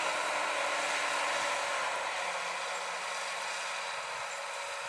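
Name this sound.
tractor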